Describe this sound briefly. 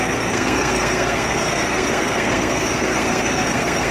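Fire engine's diesel engine running steadily.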